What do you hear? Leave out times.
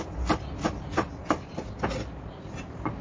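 Cleaver chopping carrot sticks into dice on an end-grain wooden cutting board.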